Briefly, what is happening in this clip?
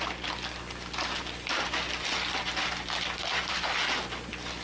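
Dogs tearing and rustling Christmas wrapping paper off a present.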